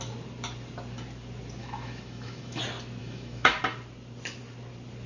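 Metal forks scraping and clinking against glass plates: scattered light clicks, with one sharper clink about three and a half seconds in, over a steady low hum.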